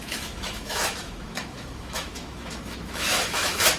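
Wrapping paper being torn off a present in a series of short rips, with a longer, louder stretch of tearing near the end.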